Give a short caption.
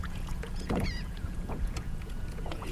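Choppy water lapping against a kayak hull under a steady low wind rumble on the microphone.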